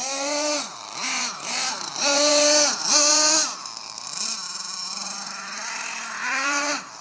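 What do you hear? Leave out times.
Nitro engine of a Team Associated MGT 8.0 RC monster truck, revving in repeated surges with the throttle, its whine gliding up and down in pitch.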